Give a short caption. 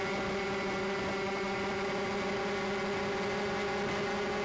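Motors and propellers of a radio-controlled C-124 Globemaster model, heard from on board in flight: a steady multi-tone drone over rushing air.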